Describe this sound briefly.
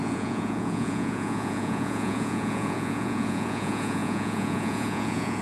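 Heavy diesel engines of a heavy-haul ballast tractor and a large mobile crane running under load as the tractor tows the 500,000-pound crane up a steep grade, a steady low drone.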